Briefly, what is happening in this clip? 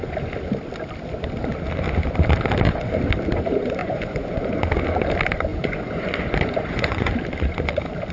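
Underwater reef ambience picked up through a GoPro's waterproof housing.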